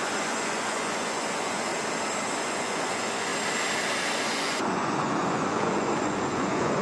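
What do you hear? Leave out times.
Fighter jet engines running on the flight line.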